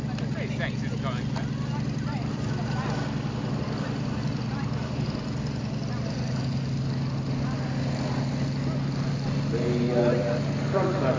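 Two Miles Magister trainers' four-cylinder de Havilland Gipsy Major engines and propellers droning steadily in flight, the note shifting and settling a little past halfway. A man's voice comes in near the end.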